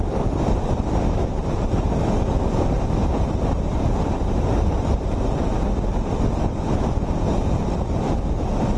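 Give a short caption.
Steady wind rushing over the microphone, mixed with the road and engine noise of a vehicle travelling at highway speed.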